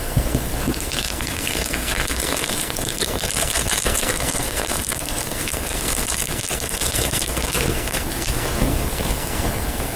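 Thin clear plastic card bag crinkling and crackling as it is handled and opened, in a run of short crisp crackles, the loudest about three and a half seconds in.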